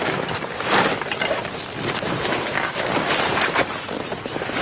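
Irregular rustling and scuffing of a backpack and gear being handled, with scattered crackles and scrapes.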